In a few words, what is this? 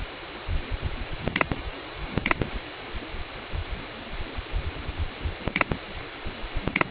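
computer mouse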